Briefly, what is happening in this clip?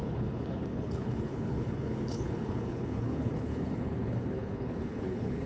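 Steady low rumble of a motor vehicle engine running.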